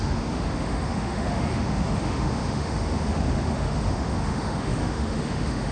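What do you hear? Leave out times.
Steady road-traffic noise from a nearby road: a continuous low rumble with a light hiss above, no single vehicle standing out.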